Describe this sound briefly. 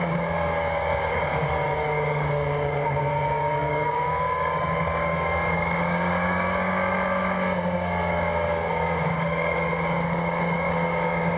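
Race-car engine heard from a camera mounted on the car, revving up as the car accelerates onto the track.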